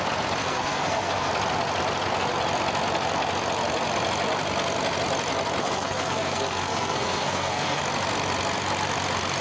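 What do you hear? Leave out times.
Several antique farm tractors, including two-cylinder John Deeres, and small garden tractors running at low speed as they pass one after another, their engines overlapping in a steady mix.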